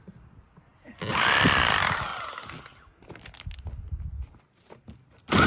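A power tool running in two short bursts, about a second in and again near the end, used to cut open packaging for want of a knife.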